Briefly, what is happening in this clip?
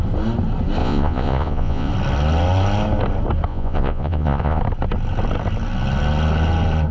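Several demolition-derby van engines revving hard, each pitch climbing and dropping over and over, with short sharp knocks scattered through.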